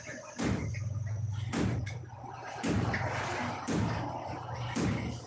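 A nail being knocked into a wall to hang a mosquito net, with sharp blows about a second apart over a steady low hum.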